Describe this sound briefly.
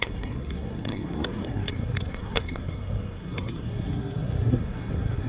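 Vehicle engine running.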